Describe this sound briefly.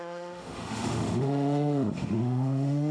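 Two rally cars at full throttle on gravel. First a World Rally Car accelerates.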